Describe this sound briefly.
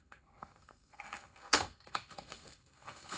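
Cardboard eyeshadow palette box being handled and opened by hand.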